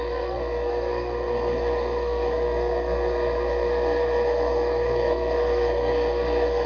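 Dental laboratory vibrator buzzing steadily while wet die stone is vibrated into an impression so it flows without trapping air bubbles.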